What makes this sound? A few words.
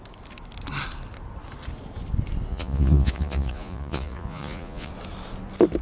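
chainsaw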